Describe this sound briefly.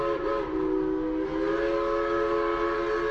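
Locomotive multi-chime air horn sounding long blasts.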